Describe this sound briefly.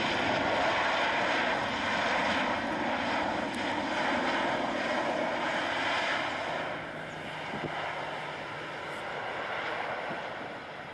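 Boeing 737-800's CFM56-7B jet engines during a landing: steady jet noise as the airliner comes down onto the runway.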